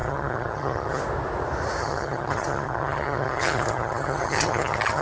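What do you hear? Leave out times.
Footsteps through dry fallen leaves on a forest floor, with scattered light crackles and snaps, over a low steady rumble.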